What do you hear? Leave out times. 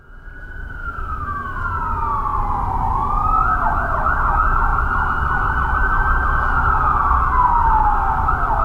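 Emergency vehicle siren in a slow wail: it holds a high pitch, slides down.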